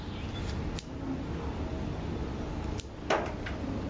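Pruning scissors snipping shoots off a Sancang (Premna) bonsai: two sharp cuts, a lighter one about a second in and a louder one just past three seconds, over a steady low background rumble.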